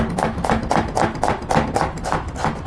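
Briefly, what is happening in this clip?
Chef's knife chopping a red onion on a plastic cutting board.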